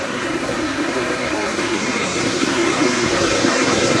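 Steady whirring air noise with a few faint steady tones in it, growing slightly louder, from a Leica HistoCore Pearl tissue processor that is still working at the end of its cleaning program, its retort still hot from the drying step.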